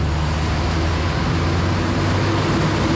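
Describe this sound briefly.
Light aerobatic airplane's piston engine and propeller droning steadily at idle power under a loud rush of airflow, heard from the cockpit.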